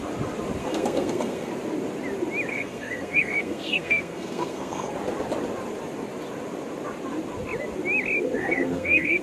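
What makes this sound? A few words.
chicks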